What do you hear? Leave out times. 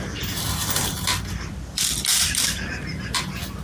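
A clear plastic compartment bead box and the small beads in it being handled.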